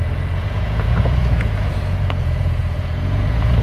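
Range Rover Sport engine running at low revs as the SUV crawls slowly over a rocky trail, with scattered sharp clicks and cracks of loose stones under the tyres.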